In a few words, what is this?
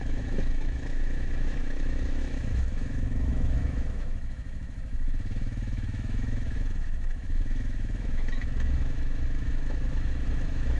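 motorcycle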